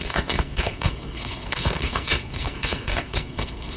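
A deck of tarot cards being shuffled by hand: a quick, irregular run of sharp card snaps and slaps, several a second.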